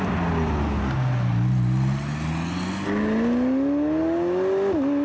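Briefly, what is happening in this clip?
Supercar engines accelerating hard away, pitch climbing through the gears with a sudden drop at each upshift.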